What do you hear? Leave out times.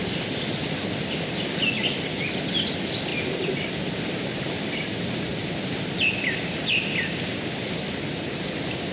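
Steady rushing of a shallow rocky stream.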